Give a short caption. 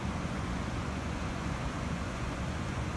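Steady rush of shallow river water flowing over a rocky bed, an even hiss with no breaks or single splashes standing out.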